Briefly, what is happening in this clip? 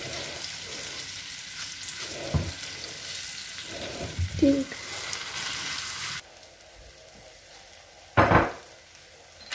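Syrniki sizzling in oil in a frying pan, with a spatula scraping against the pan as they are turned.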